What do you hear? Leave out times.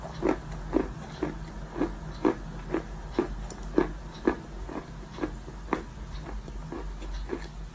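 Close-up biting and chewing of lumps of crunchy clay.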